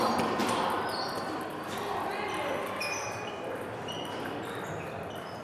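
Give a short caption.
Table tennis balls clicking and pinging off bats and tables in a large echoing sports hall, over background chatter.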